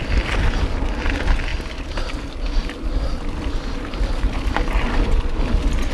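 Mountain bike riding fast down a forest singletrail: wind buffeting the action-camera microphone over the rumble and rattle of tyres on the dirt trail, with one sharp click about four seconds in.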